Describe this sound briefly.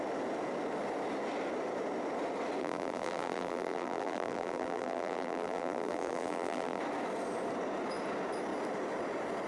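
Budd-built R32 subway train running at speed through a tunnel, heard from inside the front car: a steady, loud rumble of steel wheels on rail with occasional clicks.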